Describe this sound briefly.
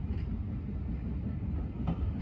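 Southern Railway Schools class three-cylinder 4-4-0 steam locomotive No. 30925 Cheltenham pulling away with its train.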